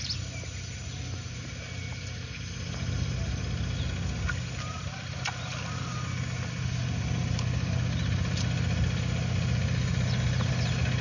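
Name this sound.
engine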